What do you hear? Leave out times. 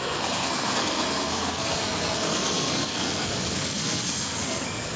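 Long freight train of autorack cars rolling past at close range: a loud, steady rumble and clatter of steel wheels on rail.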